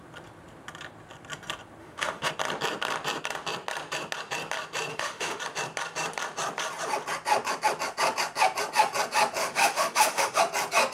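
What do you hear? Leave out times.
Hacksaw cutting through a metal shower-door track in a miter box, in fast, even back-and-forth strokes.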